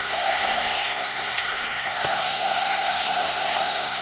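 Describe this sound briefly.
Hot-air brush (a 3-in-1 hair dryer brush) blowing a steady rushing hiss of air as it is drawn through thick hair.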